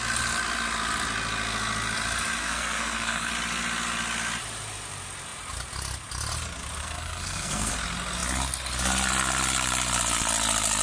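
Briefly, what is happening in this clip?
Ford farm tractor's four-cylinder diesel engine running under load through a loud exhaust, pushing soil and dragging a disc plough. The engine pitch rises and falls several times as the revs change.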